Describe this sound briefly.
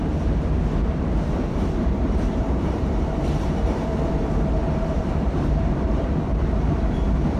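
R68A New York City subway train running along the station platform: a steady, loud rumble of steel wheels on rail.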